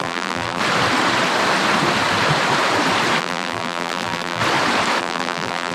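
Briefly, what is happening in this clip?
A hooked trout splashing at the surface of a stream, in scattered splashes that grow into a dense stretch of splashing.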